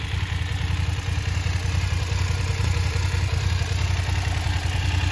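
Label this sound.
motorcycle engine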